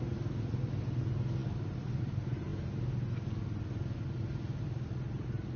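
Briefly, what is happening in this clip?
A steady low mechanical hum, like an engine running at idle, with a constant high-pitched hiss above it and no change throughout.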